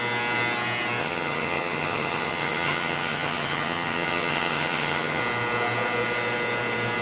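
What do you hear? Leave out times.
Electromagnetic (vibrator-motor) hair clipper running with a steady low buzz. It is being checked for an intermittent fault, cutting out when its cord or wiring moves, and here it keeps running without dropping out.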